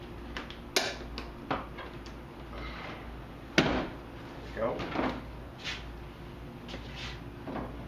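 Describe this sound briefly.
Plastic headlight assembly being worked loose by hand and pulled from its opening in the front of the vehicle: a run of irregular plastic clicks and knocks.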